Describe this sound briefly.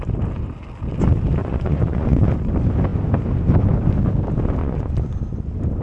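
Mountain bike being ridden over rough trail.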